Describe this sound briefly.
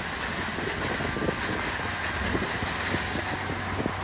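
Jet airliner engines at an airport.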